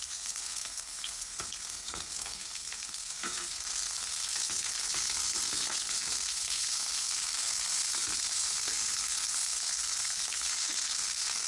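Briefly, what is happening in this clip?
Halloumi cheese slices frying in butter in a frying pan.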